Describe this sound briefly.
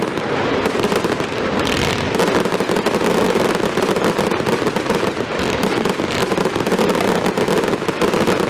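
Fireworks firing in a dense, continuous barrage: ground-fired batteries launching and bursting one on top of another in an unbroken stream of bangs and crackle.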